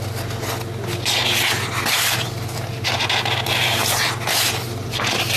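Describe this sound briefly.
Sticker sheets rustling and sliding against one another as they are handled and fanned, in several short bursts.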